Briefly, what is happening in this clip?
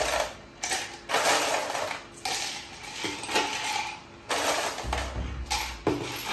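A spoon stirring iced lemon tea in a plastic cup, with ice clinking and rattling against the sides.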